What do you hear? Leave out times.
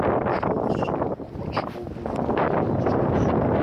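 Wind buffeting a phone's microphone: a low rushing noise that swells and eases in gusts.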